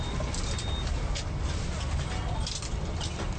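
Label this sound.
kitchen utensils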